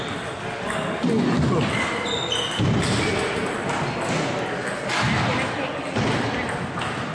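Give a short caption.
Table tennis rallies: a plastic ball clicking off paddles and bouncing on the table in quick strokes, with pauses between points.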